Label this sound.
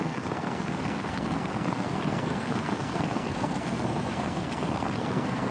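wind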